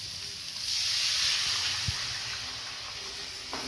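Water poured into a pan of hot sautéed vegetables, hissing and sizzling as it hits the hot oil. The hiss is loudest about a second in, with a soft knock about two seconds in.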